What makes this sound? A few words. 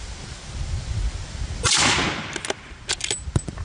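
rifle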